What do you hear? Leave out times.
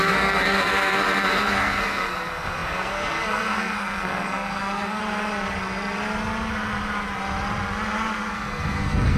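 Dart 450 quadcopter's four electric motors and propellers buzzing in flight, the pitch wavering up and down as the throttle is worked.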